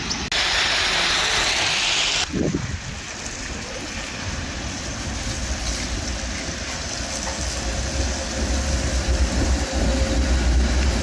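An articulated PCC tram running past on its track, its rumble growing louder as it comes close and loudest near the end. A burst of wind noise on the microphone lasts about two seconds near the start.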